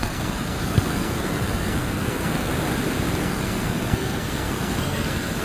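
Steady noise of surf breaking on the beach, with wind buffeting the microphone, and one sharp knock about a second in.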